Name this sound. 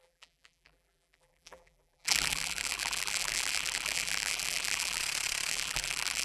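impact wrench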